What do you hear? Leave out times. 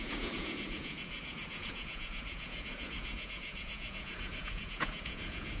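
A steady chorus of cicadas buzzing, a high, continuous shrill. Scattered footsteps crunch on stone steps.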